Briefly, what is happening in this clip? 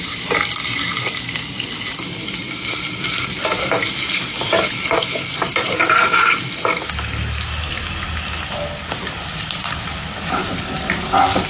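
Peeled boiled eggs sizzling in hot oil in a nonstick kadai while a wooden spatula stirs and turns them, with frequent light knocks and scrapes against the pan.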